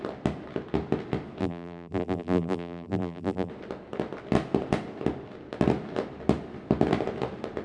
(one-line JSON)
{"title": "Daren St., Tamsui District - Firecrackers and fireworks", "date": "2015-04-19 14:30:00", "description": "Firecrackers and fireworks\nZoom H2n MS +XY", "latitude": "25.18", "longitude": "121.44", "altitude": "45", "timezone": "Asia/Taipei"}